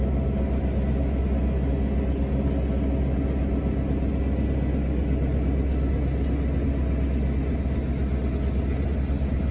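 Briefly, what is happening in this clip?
EMD GP38-2 diesel locomotive's 16-cylinder two-stroke engine running.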